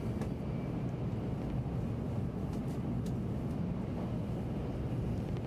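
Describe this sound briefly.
Steady rumble and rush of a 700 Series Shinkansen running at speed, heard inside the passenger cabin.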